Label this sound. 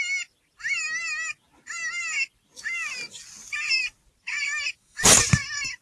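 predator call, rifle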